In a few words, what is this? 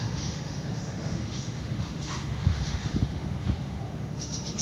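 bird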